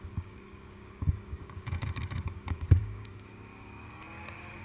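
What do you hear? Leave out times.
Engine of a small off-road vehicle running as it crosses a rough stubble field.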